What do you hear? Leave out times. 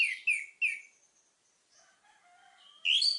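Orange-headed thrush (anis merah) singing.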